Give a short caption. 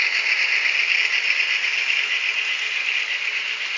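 HO scale model ES44AC locomotive running on track, its motor and gears giving a steady whir with rattling wheels.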